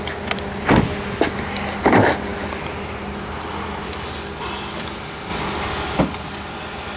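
Thumps and knocks from the doors and cabin of a 2010 Kia Forte being handled as someone gets into the back: a loud thump about half a second in, another a second later, and a sharp knock near the end, over a faint steady low hum.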